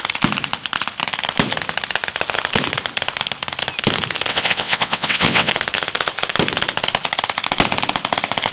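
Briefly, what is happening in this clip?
Ground fireworks barrage.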